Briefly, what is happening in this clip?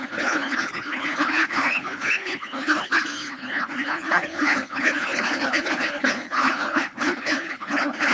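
A large flock of domestic ducks quacking together in a dense, continuous chorus.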